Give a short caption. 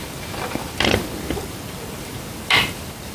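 Small plastic Caterpillar toy dump truck handled and rolled on a glass tabletop: faint scattered clicks and knocks of its plastic body and wheels against the glass.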